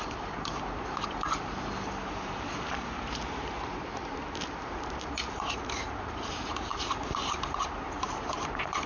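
Spoon scraping and tapping inside a small plastic yogurt cup: scattered light clicks and scrapes, bunched together about two-thirds of the way through.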